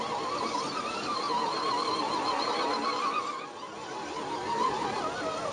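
Axial SCX10 RC crawler's electric motor and geartrain whining, the pitch wavering up and down continuously, with a brief drop in level about three and a half seconds in.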